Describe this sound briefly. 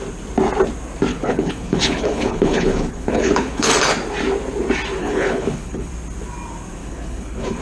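Metal teaspoon clinking and a plastic jug knocking on a wooden table while liquid starch is measured out, with scattered clatters and a few sharper knocks.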